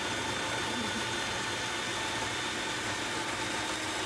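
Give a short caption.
A countertop food processor running at a steady pitch, its blade chopping vegetables in the bowl.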